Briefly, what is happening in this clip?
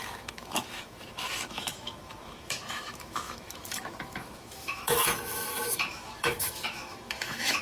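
Metal spoon and knife scraping thick refried beans out of a tin can into a stainless steel saucepan: irregular scrapes and clinks of metal on the can and the pan, several of them sharp and loud.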